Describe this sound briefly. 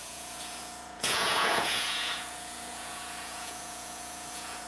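Hypertherm Powermax 30 XP plasma cutter on a CNC table.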